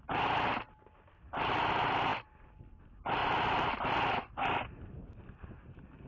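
Airsoft rifle firing five short full-auto bursts, the last three close together.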